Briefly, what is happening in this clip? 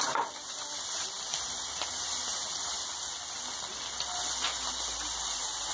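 Sausages and beef sizzling over hot charcoal on a grill, a steady crackling hiss.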